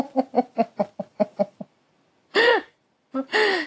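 A person laughing: a quick run of short staccato laughs, about five a second, then a pause and two longer, higher wheezy laughs near the end.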